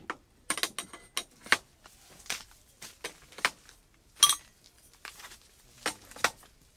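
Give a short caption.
Metal legs and poles of a folding camp cot being fitted and snapped together: an irregular run of clicks, clinks and knocks.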